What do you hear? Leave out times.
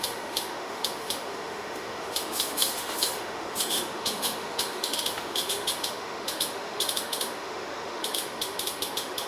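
A cicada being batted and mouthed by cats on a wooden floor: irregular dry clicking and rattling.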